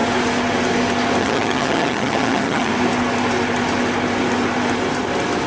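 Engine of a tree-cutting telehandler running steadily: an even mechanical drone with a constant low hum.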